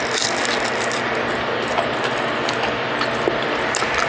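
Close-up crunching and chewing of crispy deep-fried breaded trout, with many small crackling clicks as the crust breaks.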